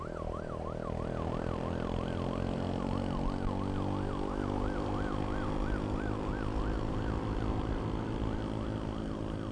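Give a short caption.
Emergency siren in a fast wavering yelp, with a vehicle engine revving up and down underneath as the ambulance is escorted through traffic.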